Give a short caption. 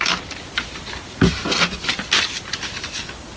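A small paper card being handled and opened: soft, scattered paper rustling and crinkling.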